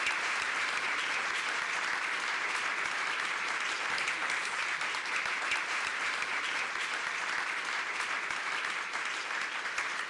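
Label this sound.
applause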